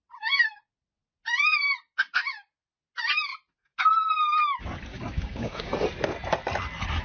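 A small white dog giving a string of six short, high-pitched whining calls with silences between them; the last is longer and drawn out. About four and a half seconds in, this gives way to the steady rumble of skateboard wheels rolling on asphalt.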